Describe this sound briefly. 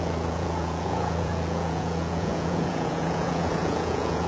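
Helicopter coming in to land, its rotor and turbine running with a steady low beat.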